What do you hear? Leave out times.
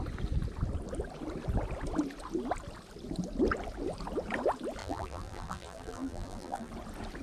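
Shallow muddy water sloshing and splashing in irregular strokes, as people wade through it.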